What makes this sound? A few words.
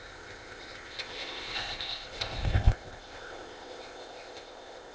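skateboard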